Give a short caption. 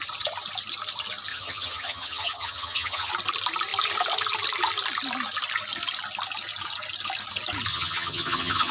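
Steady rush of running water in a catfish tank pond.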